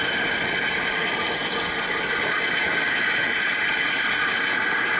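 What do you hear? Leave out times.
HO-scale model train running along the track, heard from a camera riding on it: a steady whine from its small electric motor and gears over the rolling of the wheels on the rails.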